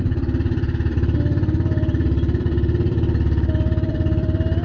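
The engine of a wooden outrigger boat (bangka) running steadily while under way, a loud, fast, even chugging.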